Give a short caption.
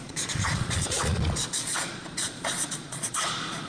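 Felt-tip marker writing letters on paper: a run of short scratchy pen strokes.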